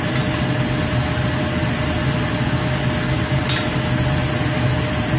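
A steady machine hum with a constant tone. Twice, faint clicks of chopsticks against a metal bowl as eggs are beaten.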